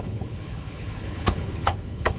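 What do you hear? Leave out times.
Cleaver chopping roast duck on a thick round chopping block.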